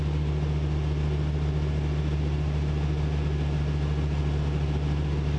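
Small aircraft's piston engine and propeller droning steadily in the cockpit, holding climb power at an even pitch.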